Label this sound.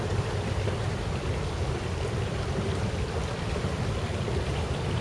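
stream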